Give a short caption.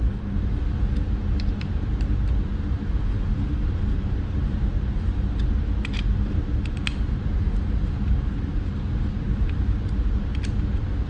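Steady low rumbling hum with a few faint steady tones, broken by scattered light clicks and short scrapes of a small hex driver and metal brushless-motor parts being handled.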